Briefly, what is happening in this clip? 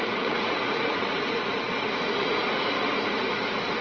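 Steady static hiss from a Galaxy CB radio's speaker tuned to channel 6, with faint, unreadable distant voices buried in it. The S-meter sits near zero: the skip conditions have faded and the signals are too weak to copy.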